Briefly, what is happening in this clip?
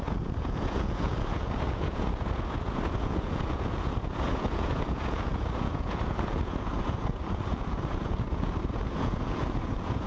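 Wind buffeting on the microphone over the steady running of a motorcycle engine at road speed.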